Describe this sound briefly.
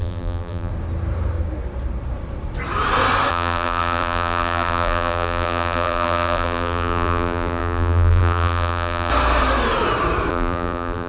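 A low rumble.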